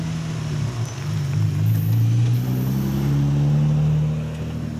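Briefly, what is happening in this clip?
A freight train of covered hoppers rolling away from a grade crossing, with scattered high wheel squeal over a steady low engine hum.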